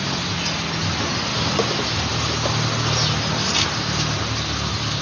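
A steady low engine hum that swells a little in the middle and fades near the end.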